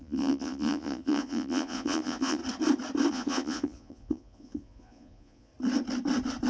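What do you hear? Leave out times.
Hand saw cutting a wooden roof support beam to length in quick, even back-and-forth strokes.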